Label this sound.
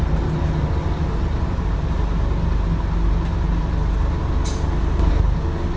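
bus engine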